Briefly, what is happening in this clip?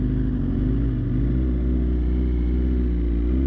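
Superbike engine heard from the rider's own bike, rising and falling in pitch through the gears with heavy wind rush.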